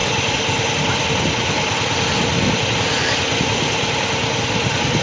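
Vehicle engine idling steadily, under an even hiss.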